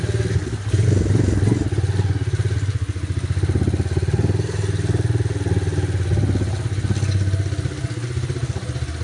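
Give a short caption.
Motorcycle engine running steadily under way, heard from the rider's seat, with a loud, even low rumble.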